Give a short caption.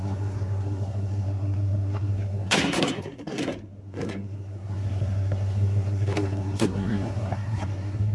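Pickup truck engine running with a steady low hum, broken by several sharp knocks and clunks.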